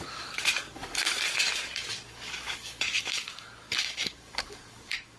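Sharp clicks and short rattles of small plastic diamond-painting gems and tools being handled and tapped, about a dozen irregular clicks, the loudest about four and five seconds in.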